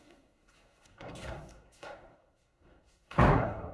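Chalk scraping on a blackboard in two strokes, followed near the end by a single loud thump that dies away over about half a second.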